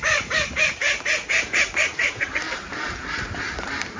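A duck quacking in a rapid run of about four quacks a second, loudest at first and fading away over the second half.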